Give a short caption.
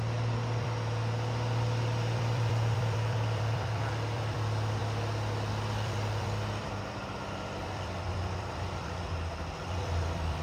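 Heavy diesel truck engine labouring on a steep uphill grade.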